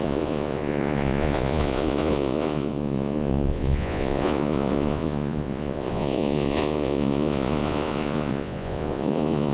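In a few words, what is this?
waves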